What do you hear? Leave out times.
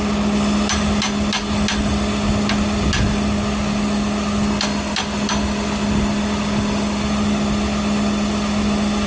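A heavy machine runs at a constant speed with an even, low drone, over which sharp metal-on-metal clanks come in short runs.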